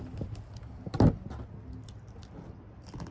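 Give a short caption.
Fish being gutted by hand with a fillet knife on a plastic cooler lid: small wet cuts, scrapes and handling clicks.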